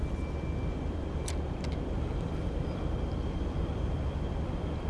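Steady low rumble of outdoor air, with two light clicks about one and a half seconds in and then a thin, steady whine as a spinning reel is cranked through a fast surface retrieve.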